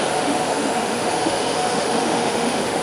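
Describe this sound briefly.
Outdoor background ambience.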